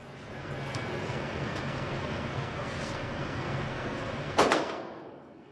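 Steady rushing background noise, then about three-quarters of the way in a single loud gunshot that echoes off the walls of an indoor range.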